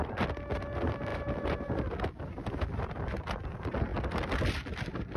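Strong wind buffeting the phone's microphone: a continuous rumble with crackling gusts. A steady pitched tone starts about half a second in and holds for about a second and a half.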